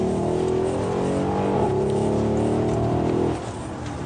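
Mercedes-AMG GLS 63's 5.5-litre twin-turbo V8 accelerating in Comfort mode, its exhaust held quieter and revs kept low. The engine note climbs slowly, dips briefly about two seconds in, and drops away near the end.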